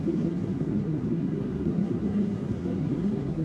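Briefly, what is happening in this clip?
Steady low roar of workshop equipment running without a break, with a few faint ticks scattered through it.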